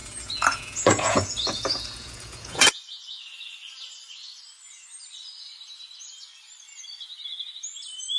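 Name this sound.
birds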